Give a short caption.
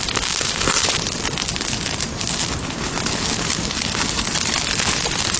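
Chicken hearts sizzling and spitting in hot fat on a stone over a wood fire.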